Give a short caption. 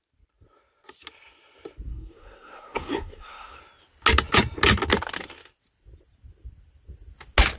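Rifle shots at gophers heard from the scope-mounted camera.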